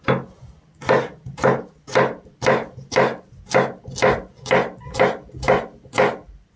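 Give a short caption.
Chef's knife chopping cucumber on a bamboo cutting board.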